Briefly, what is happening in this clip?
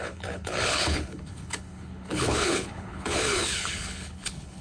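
Handheld power drill with a twist bit boring out holes in a plastic bumper mounting piece, in three short runs of the bit grinding through the plastic.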